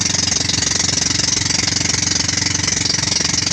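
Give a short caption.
Boat engine running steadily and loudly under way, with the rush of water and wind over it.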